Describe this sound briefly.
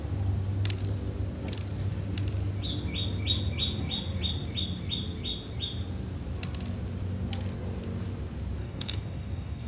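Young zebra dove fluttering its wings and knocking about in its bamboo cage as it is fed from a cloth through the bars, with scattered light clicks.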